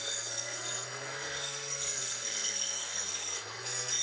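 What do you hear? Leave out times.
Angle grinder with a dust shroud grinding a concrete floor. Its motor whine rises and falls in pitch as it is pressed down and moved along, over a steady hum from the vacuum cleaner drawing dust through the shroud.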